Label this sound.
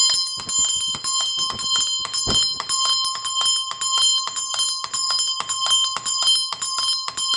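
alarm bell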